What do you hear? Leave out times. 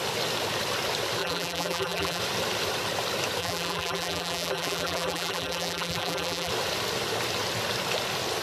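Small, partly frozen brook babbling steadily as water splashes over ice-crusted rocks.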